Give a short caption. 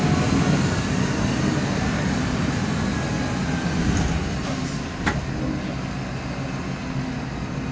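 MAN Lion's Classic city bus under way, heard inside the cabin: a steady low drone from the driveline with a faint whine that rises and falls, from the noisy differential.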